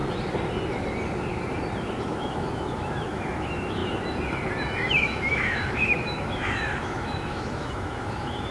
August-Bebel-Straße 12, 06108 Halle (Saale), Deutschland - Saturday early Morning, birds awake, city waking up
A long early morning in the city of Halle, the recording starting at 4:29 and lasting for about 40 minutes. There is the general city hum with a Blackbird dominating over other birds, occasional cars, few people and an airplane.
4 June, 04:29